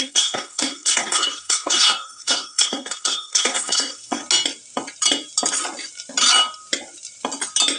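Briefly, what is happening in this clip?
A perforated steel spatula scraping and clinking against a stainless steel pan as garlic cloves are stirred in hot oil, the pan ringing with each stroke over a light sizzle.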